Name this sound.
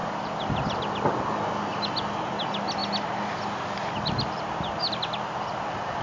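goldfinch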